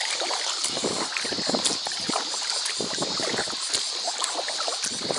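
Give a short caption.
Small waves lapping against the hull of an inflatable packraft, with clothing rustling right against the microphone and scattered small knocks and clicks.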